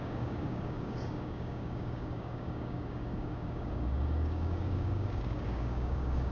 Manitou Ave, Manitou Springs, CO, USA - Restaurant Kitchen Atmosphere
kitchen shuffling, doors opening and closing. Faint sounds of people talking in Spanish. Appliance hums throughout recording. Talking gets louder, a woman chuckles. Middle of the day, so not too busy. More talking and cooking, pans clanking. Car pulls up behind the restaurant.